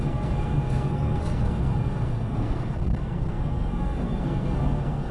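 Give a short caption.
Public city bus driving, heard from inside the cabin: steady engine and road rumble with a thin steady whine, and a few sharp clicks and rattles.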